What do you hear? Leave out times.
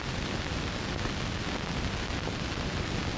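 Steady hiss with scattered faint clicks and crackles.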